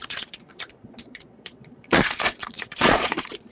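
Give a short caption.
Hockey card pack wrapper being torn open and crinkled by hand: irregular crackling rustles.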